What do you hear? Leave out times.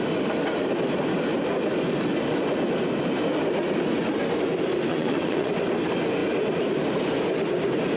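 Coal hopper cars of a unit coal train rolling past close by: a steady, unbroken rumble of steel wheels on rail.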